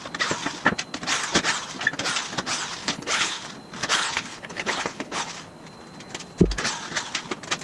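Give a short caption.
Irregular clicks and knocks from taking apart a wooden body buck: a cordless drill-driver backing out screws and plywood and wooden pieces being handled and lifted off.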